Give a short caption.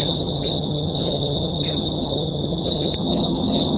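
Crickets trilling in a continuous high-pitched chorus over a low background rumble.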